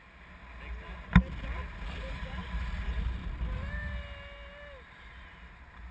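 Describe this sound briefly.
Wind buffeting the microphone of a tandem paraglider in flight, a steady low rumble. Short wordless voice sounds that glide up and down come through it several times.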